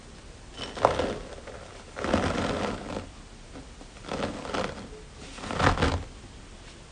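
Flour being poured into a glass bowl in four short bursts of soft rushing noise.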